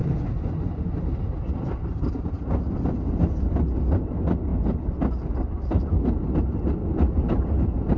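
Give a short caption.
221 series electric train running on the track, heard from inside the driver's cab: a steady low rumble of wheels and running gear with many quick clicks from the wheels over the rails.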